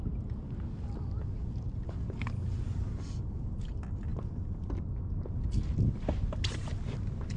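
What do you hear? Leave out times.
Steady low rumble of wind and water on an open boat, with scattered light clicks and knocks.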